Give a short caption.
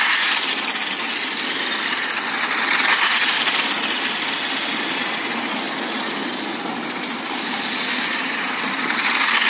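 Radio-controlled toy tow truck's hard plastic wheels and gearing rolling over rough tarmac: a continuous gritty rattle. It grows louder as the truck passes close and fades as it drives away, several times over.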